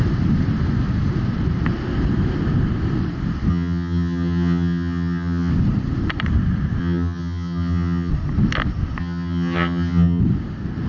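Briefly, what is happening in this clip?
Wind buffeting the microphone of a moving electric scooter, with a steady low rumble of wind and road noise.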